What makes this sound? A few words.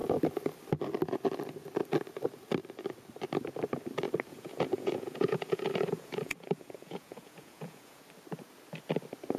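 underwater clicks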